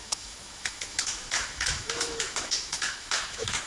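A few people clapping sparsely and unevenly, scattered single handclaps at the end of a piano performance, as the piano's last notes cut off.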